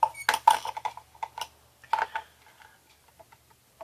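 Light clicks and taps of small metal tools, such as scissors, knocking against a hard plastic organizer as it is handled. They come in a quick irregular run that dies away after about two and a half seconds.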